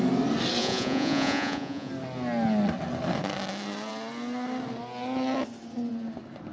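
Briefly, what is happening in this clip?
Engines of several Sports Sedan race cars passing one after another. Their pitch rises and falls repeatedly as they accelerate and back off through the corners.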